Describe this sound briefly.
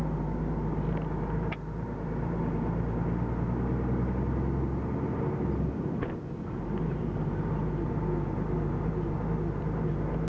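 Renault Magnum lorry's diesel engine running steadily while driving, heard inside the cab.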